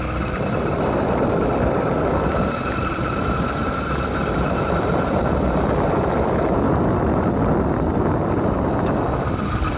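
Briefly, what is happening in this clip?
80cc motorized bicycle engine running steadily under way, its pitch nearly constant.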